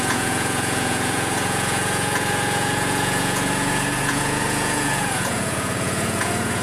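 Honda CD70's small single-cylinder four-stroke engine running at light throttle in gear, spinning the rear wheel and drive chain, with the revs dropping a little about four and a half seconds in. Under the engine noise the chain gives an intermittent tak-tak tick, which could come from a worn chain lock (master link), a worn front sprocket or a loose or broken chain roller.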